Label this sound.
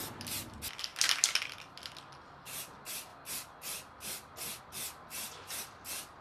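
spray can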